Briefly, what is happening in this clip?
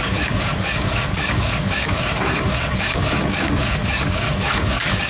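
UV flatbed printer running a print job, its printhead carriage and curing lamp shuttling across the bed.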